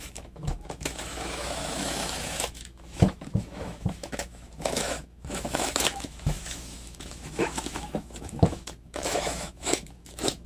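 Packing tape being peeled and torn off a cardboard shipping box, with the cardboard scraping and rustling under the hands. A long pull about one and a half seconds in, then short, irregular rips and scrapes.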